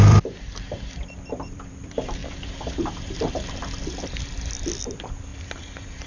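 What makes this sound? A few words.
boat motor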